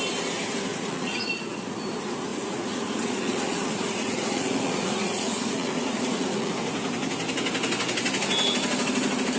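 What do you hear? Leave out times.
Malpua batter deep-frying in a large wok of hot oil: a steady sizzle and bubbling, over background voices and street traffic.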